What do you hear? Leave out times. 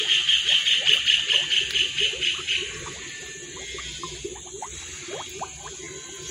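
High-pitched insect trill, pulsing fast and evenly, in two bouts.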